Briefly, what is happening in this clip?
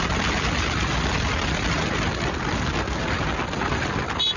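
Wind rushing over the microphone of a Yamaha R15 motorcycle riding at speed, a dense, steady noise.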